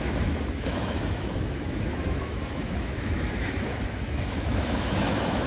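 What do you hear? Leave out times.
Small waves breaking and washing up a sandy shore.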